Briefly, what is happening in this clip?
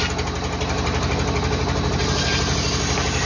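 Large band saw mill running with a steady drone while a wooden plank is fed through the blade and ripped lengthwise, with a hiss that comes and goes.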